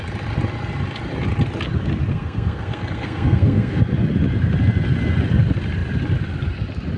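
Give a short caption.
An engine running steadily at a low, even pitch.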